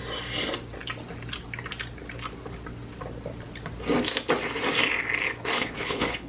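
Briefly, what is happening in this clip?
Close-miked eating sounds: chewing and wet mouth smacks, with irregular clicks and rustles as food and its containers are handled, over a steady low hum.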